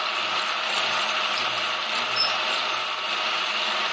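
Milling machine running a boring bar that cuts the inside of a new exhaust spigot on a Harley-Davidson Ironhead Sportster cylinder head: a steady machining noise from the turning spindle and tool.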